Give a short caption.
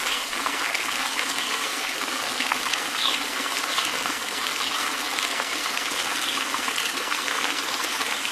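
Steady trickling, flowing stream water.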